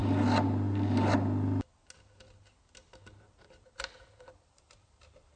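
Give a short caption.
Workshop tool work on steel rod and oak.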